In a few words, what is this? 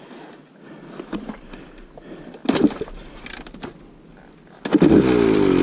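dirt bike engine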